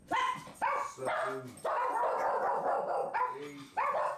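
Pet dog barking repeatedly, a quick run of barks with one longer drawn-out cry in the middle.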